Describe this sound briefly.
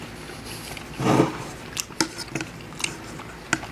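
A man chewing and biting sauced meatless nuggets and fried rice close to the microphone, with sharp clicks of a metal fork against a ceramic bowl scattered through.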